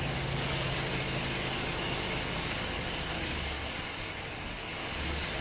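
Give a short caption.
Zigzag embroidery sewing machine running at speed, stitching a satin-stitch border.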